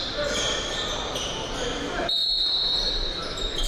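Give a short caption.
Basketball game sound in a large gym: a ball bouncing on the court and short knocks from play, with indistinct voices of players and spectators throughout.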